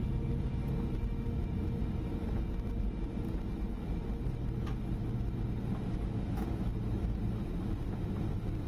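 Steady low rumble of a jet airliner heard from inside the passenger cabin just after landing, as the plane slows and taxis.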